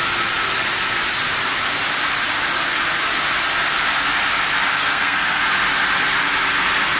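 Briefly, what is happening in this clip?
Machinery of a twin-screw corn puff extrusion line running.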